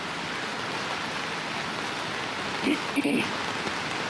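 Steady rain falling, heard as an even hiss over the reporter's outdoor microphone, with a short spoken sound or two about three seconds in.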